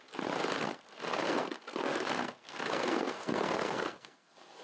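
Therm-a-Rest UberLite air mattress, thin 15-denier nylon, crinkling and rustling as a person shifts their weight on it, in about six rustles that stop about four seconds in. Friction against the foam roll mat beneath adds to the noise.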